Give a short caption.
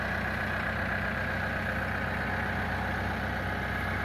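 Zetor Major 85 tractor's diesel engine idling steadily.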